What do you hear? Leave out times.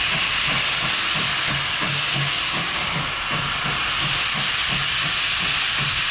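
Baldwin steam locomotive No. 3 working slowly.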